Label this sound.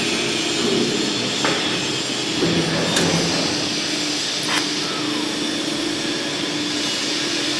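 cutting torch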